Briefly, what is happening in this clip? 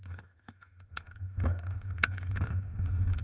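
Wind rushing over a handlebar-mounted camera's microphone, mixed with rumble and rattle from a mountain bike rolling down a rough dirt trail.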